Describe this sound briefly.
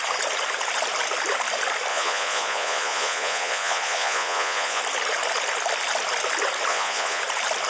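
Steady rain: a dense, even hiss of falling drops.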